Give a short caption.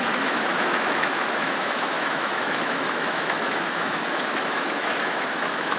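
Steady rain falling during a thunderstorm.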